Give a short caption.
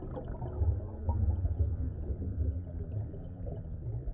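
Scuba diver breathing through a regulator underwater.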